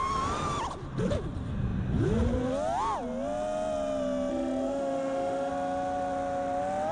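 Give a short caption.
5-inch FPV freestyle quadcopter's brushless motors and propellers whining, the pitch swooping up and down with sharp throttle changes.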